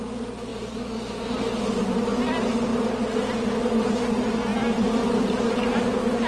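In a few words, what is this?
buzzing drone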